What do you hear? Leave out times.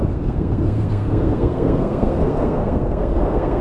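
Wind buffeting the microphone of a camera on a moving Honda motorcycle, a steady rush mixed with engine and road noise.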